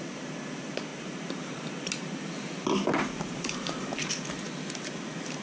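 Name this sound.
handling noise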